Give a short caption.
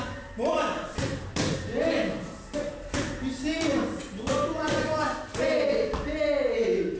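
Punches and kicks landing in Muay Thai sparring.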